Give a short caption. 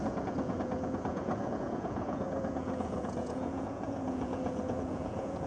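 Heavy diesel earthmoving machinery working: a Caterpillar 390D excavator and Caterpillar 773D dump trucks running steadily, with a held, slightly wavering engine hum and occasional clanks.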